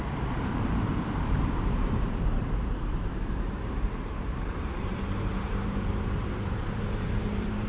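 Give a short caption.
Road traffic: vehicle engines running and passing steadily.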